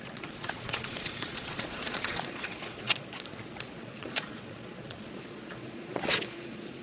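Scattered light clicks and knocks, with a run of quick small ticks about a half to two and a half seconds in and a brief swish near the end, from a spinning rod and reel being handled in a small boat.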